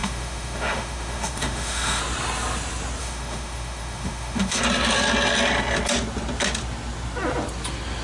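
The Dual 1229's hinged plastic dust cover being lifted open: a click, about a second and a half of rubbing and handling noise, then two sharper clicks.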